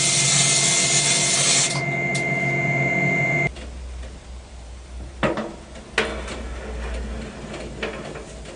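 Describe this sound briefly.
Electrostatic powder coating gun hissing as it blows a cloud of powder onto small hanging sheet-metal parts, over a steady hum with a high whine from the coating booth.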